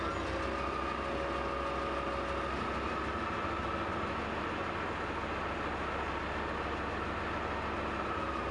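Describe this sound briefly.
Flakpanzer Gepard's MTU MB 838 ten-cylinder multi-fuel diesel idling steadily, a deep rumble with a steady whine over it.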